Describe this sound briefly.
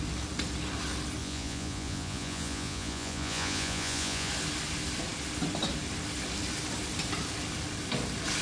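Kangkung (water spinach) stir-frying in a wok: a steady sizzle, with the metal spatula scraping and clinking against the wok now and then.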